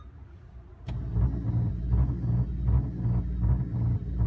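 1995 Honda Accord power antenna motor starting about a second in and running with a steady low hum that pulses about three times a second. The motor is trying to work but the mast does not move, which the owner takes as the mast being defective in all likelihood.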